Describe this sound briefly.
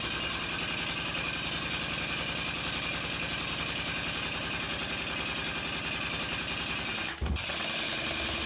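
Stuart 5A single-cylinder model steam engine running fast on compressed air at 40 psi, its exhaust beats so rapid that they merge into a steady chattering hiss.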